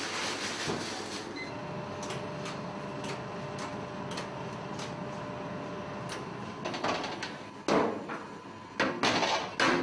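Steady hum of bakery machinery with faint light ticking, then several sharp metal knocks and clatters at a multi-deck bakery oven as a tart is loaded in, the loudest about seven and a half and nine and a half seconds in.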